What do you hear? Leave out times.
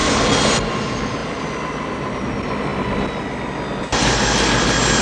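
Turbine helicopter running outside, a steady engine rush with a high whine that falls slowly in pitch.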